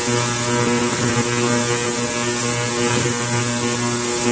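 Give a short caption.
An electric machine running with a steady mains hum and a strong high hiss.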